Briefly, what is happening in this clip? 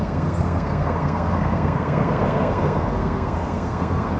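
Steady outdoor background noise with a low hum underneath.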